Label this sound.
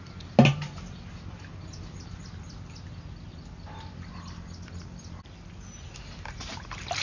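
water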